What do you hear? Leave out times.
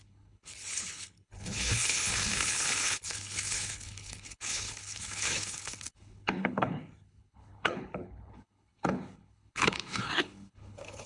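A string of short food-preparation sounds, cut one after another.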